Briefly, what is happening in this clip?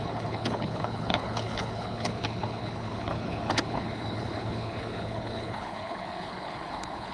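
An LGB garden-scale model train running along its track: a steady motor hum with a thin high whine, and scattered sharp clicks as the wheels roll over the rails.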